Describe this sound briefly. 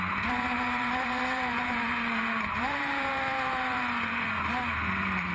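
Racing motorcycle engine at speed, heard from a camera mounted on the bike.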